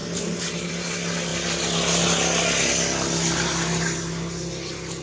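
An engine passing: a steady hum that swells to its loudest about two seconds in and then eases off.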